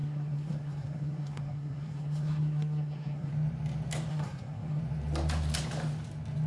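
Box truck engine running steadily while the truck inches forward, dragging its tied-off load of brush out of the cargo box, with a few sharp snaps and crackles of branches. A deeper engine note comes in twice near the end.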